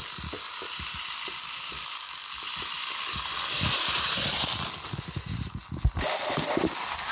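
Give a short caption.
Battery-powered Thomas & Friends TrackMaster toy engines whirring along plastic track, a steady high whirr with small clicks and knocks of the wheels on the track joints.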